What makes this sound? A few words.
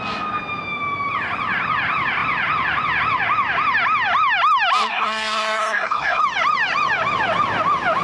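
fire truck siren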